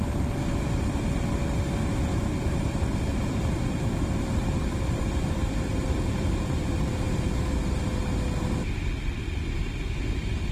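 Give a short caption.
F/A-18 Hornet jet engines and rushing air heard from outside the jet in formation flight: a steady, loud roar. Under the roar a faint whine slowly falls in pitch.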